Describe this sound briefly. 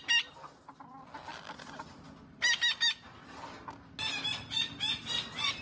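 Derbyan parakeet calling loudly in short bursts, each a rapid run of repeated notes.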